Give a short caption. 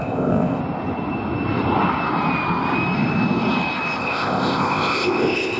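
F-35 Lightning's single F135 turbofan jet engine running loud.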